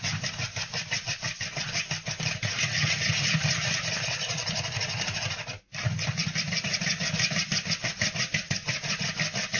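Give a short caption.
Wire balloon whisk beating butter and sugar in a plastic mixing bowl: rapid, even scraping and clicking strokes of the wires against the bowl as the mixture is worked into a wet paste.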